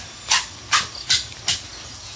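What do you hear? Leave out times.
Machete chopping a papaya trunk on a board.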